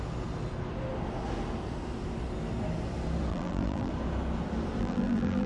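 Steady low rumble of motor vehicles and road traffic, with a faint engine hum that swells slightly near the end.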